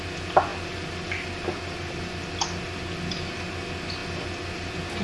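A few faint, light clicks and ticks from kitchen handling, scattered several seconds apart over a steady low hum.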